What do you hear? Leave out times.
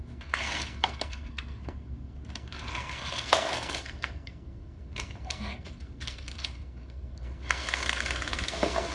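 Rustling and small knocks and clinks from handling, coming in short bursts with quieter gaps, over a faint steady low hum.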